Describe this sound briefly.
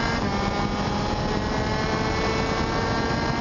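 Race car engine heard onboard over heavy wind noise, revving up through the gears with the pitch climbing and dropping back at each upshift.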